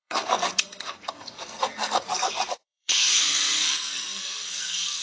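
Scraping and rubbing of hand work on a PVC rain pipe and its gritty masonry surround: uneven scrapes at first, then a steady rasping from about two and a half seconds in.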